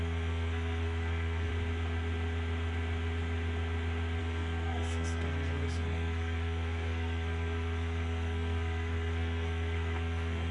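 Steady electrical mains hum on the recording, with a few faint clicks about four and a half to five and a half seconds in.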